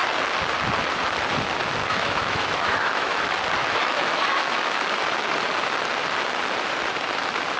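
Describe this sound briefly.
Heavy rain falling steadily on standing floodwater, a dense even hiss of drops striking the water's surface, growing slightly softer over the span.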